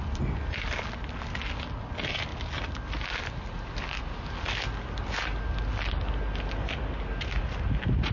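Footsteps on gravel, an irregular step about every half second to a second, over a steady low background rumble.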